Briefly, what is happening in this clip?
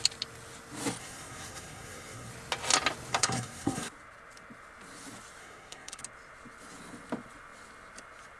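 Leather-gloved hands working at a 12-volt deep-cycle battery's terminal to take off the negative lead: scattered clicks, taps and rustles.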